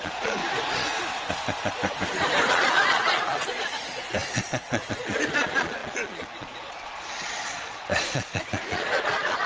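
Audience laughter: rolling, with rapid bursts of laughing that swell about two and a half seconds in and again near the end.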